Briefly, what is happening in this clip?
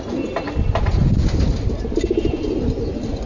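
Domestic pigeons cooing over and over.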